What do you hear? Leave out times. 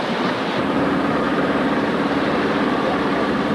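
A small tour boat's engine running steadily under wind and sea noise, with faint voices.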